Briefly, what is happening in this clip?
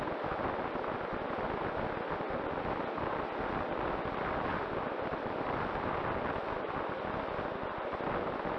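Onboard audio of a Mini Talon RC plane in flight: the loud, steady rush of wind over the airframe mixed with its Sunnysky 2212 brushless motor and propeller running at cruise, with a faint steady whine.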